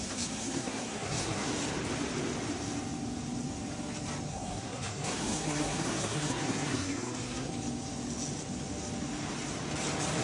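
Water jetting from a hand-held hose spray gun onto the steel hopper and drum fins of a concrete mixer truck, washing off concrete residue. The hiss eases off briefly a couple of times as the spray is moved, over a steady hum from the truck.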